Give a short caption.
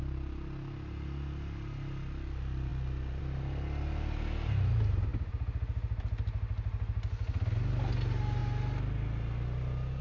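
CFMoto CForce 520L ATV's single-cylinder engine running under changing throttle while snow plowing.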